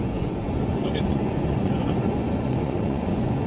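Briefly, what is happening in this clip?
Steady road and engine drone heard from inside a moving car, with scattered sharp clicks.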